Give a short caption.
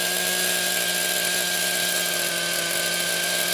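Redline .53 two-stroke glow engine with a Redline Hi Flow tuned pipe running in a T-Rex 600N RC helicopter.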